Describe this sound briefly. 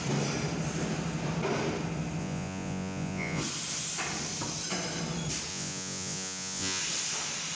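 Semi-automatic four-cavity PET bottle blow-moulding machine running: long spells of compressed-air hiss that come and go, several sharp knocks of the moulding mechanism, and a steady low hum underneath.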